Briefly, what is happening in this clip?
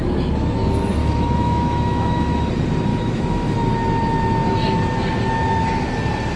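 Cabin noise aboard a 2007 New Flyer D60LFR articulated diesel bus, its Cummins ISM engine running.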